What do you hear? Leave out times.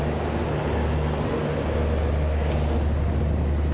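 A two-wheeler's small engine running steadily while riding, with wind buffeting the microphone.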